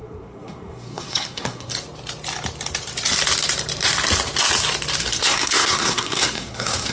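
Plastic wrapper of a Bowman baseball card pack crinkling as it is torn open: a few light clicks, then a dense crackle that builds about two and a half seconds in and is loudest near the middle.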